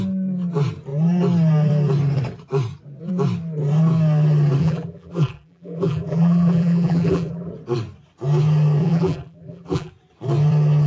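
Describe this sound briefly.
Male lion roaring a full bout.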